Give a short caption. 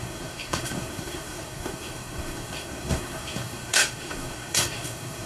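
A few sharp, irregularly spaced clicks.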